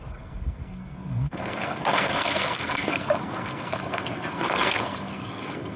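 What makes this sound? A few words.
water splash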